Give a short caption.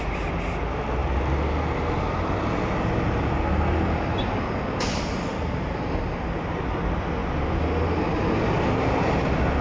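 Motorcycle running through city traffic, its engine rumble rising and falling over steady wind and road noise on the bike-mounted camera.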